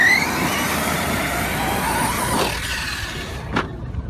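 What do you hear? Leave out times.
A 6S brushless electric RC car's motor whining up and down with the throttle, with its tyres spraying dirt.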